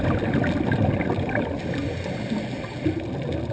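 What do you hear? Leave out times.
Underwater sound heard through a camera housing.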